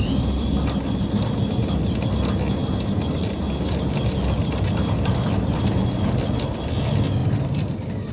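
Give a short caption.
Centurion D5 Evo Smart sliding gate motor running the gate along its track. A whine rises as it starts, holds steady under a rolling rattle.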